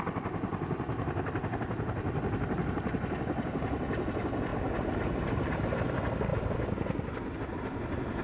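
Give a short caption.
A Chinook helicopter's twin rotors and turbines running loudly.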